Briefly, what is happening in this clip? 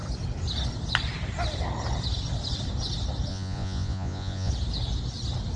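Small birds chirping over and over, high and quick, over a steady low outdoor rumble.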